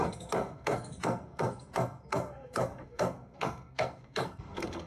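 A hammer striking steadily, about a dozen sharp blows at nearly three a second, each with a short ring, then a few lighter taps near the end.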